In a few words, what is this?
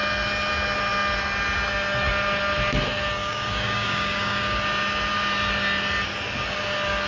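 electric fan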